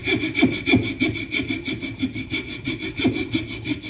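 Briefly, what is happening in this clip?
Hand coping saw cutting through a block of soft tupelo wood in quick, even back-and-forth strokes.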